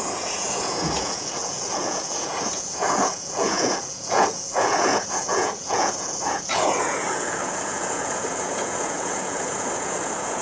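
Oxy-acetylene brazing torch flame hissing steadily as it heats a copper refrigerant line joint to loosen the solder. Between about two and a half and six and a half seconds in, the hiss wavers up and down several times, then settles.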